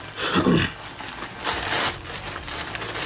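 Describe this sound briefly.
Plastic poly mailer bag crinkling and rustling as it is handled and torn open by hand.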